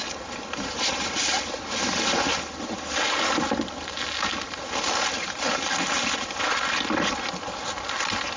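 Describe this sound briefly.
Rustling of a backpack and camping gear being handled.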